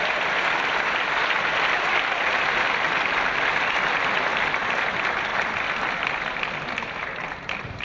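Audience applauding to welcome a singer onto the stage. The steady applause thins out and fades over the last two seconds, ending in a few scattered claps.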